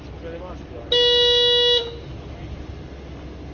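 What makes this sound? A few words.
horn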